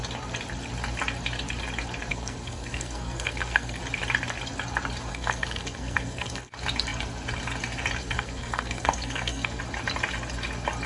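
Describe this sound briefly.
Lumpiang shanghai, meat-filled spring rolls, deep-frying in hot oil in a small saucepan: a steady, dense sizzle and crackle of bubbling oil.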